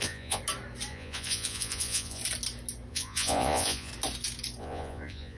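Scattered sharp clicks and light taps, the loudest just after the start and near three and a half seconds in, over a low steady hum.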